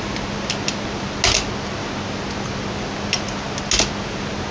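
A few separate keystrokes on a computer keyboard, the two loudest about one and a half seconds in and near four seconds, over a steady hiss and a low hum.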